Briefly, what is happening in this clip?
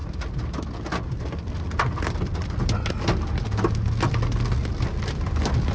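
Small hail mixed with rain pelting a car's roof and windshield: a dense, uneven patter of sharp ticks over a steady low rumble.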